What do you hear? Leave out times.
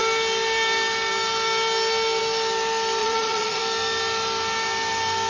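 Three-spindle CNC router milling rows of round holes into an aluminum composite panel: the high-speed spindles give a steady whine over the hiss of the cutting.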